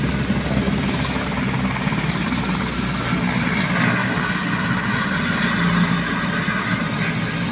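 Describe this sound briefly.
Helicopter running on the ground with its main rotor turning: a fast, even rotor beat over a steady engine whine.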